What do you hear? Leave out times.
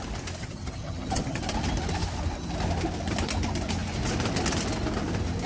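A flock of domestic pigeons feeding on scattered grain, cooing, with many light taps and wing flutters among the crowding birds.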